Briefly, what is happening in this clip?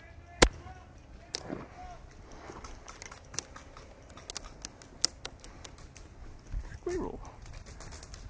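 Airsoft guns firing.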